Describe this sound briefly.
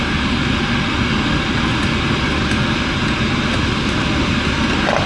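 Small dogs eating from bowls on a hard floor.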